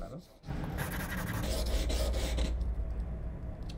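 Chip carving knife blade sliding on wet 800-grit sandpaper backed by a glass tile: a faint, steady scraping rub that starts about half a second in and fades near the end.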